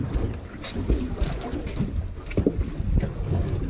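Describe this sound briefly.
Wind buffeting the microphone on an open boat deck at sea, swelling and easing in gusts, with water against the hull and scattered knocks and clicks of gear on deck.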